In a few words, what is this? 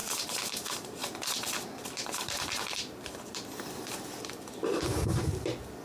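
yeast packet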